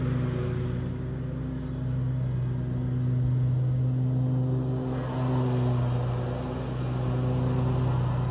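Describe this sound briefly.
Scag Tiger Cat II zero-turn mower running steadily while mowing, its engine and deck noise swelling and fading as it travels back and forth across the lawn.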